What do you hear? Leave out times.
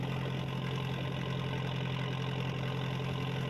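Fishing boat's engine running steadily, a constant low drone that does not change in pitch or level.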